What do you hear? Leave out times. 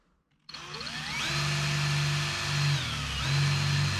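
Cordless drill boring a small hole in a metal handbrake button end piece.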